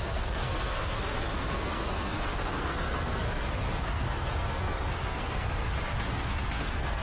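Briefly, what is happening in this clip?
Wind rushing over the microphone of a moving motorcycle, a steady rumbling rush with no clear engine note.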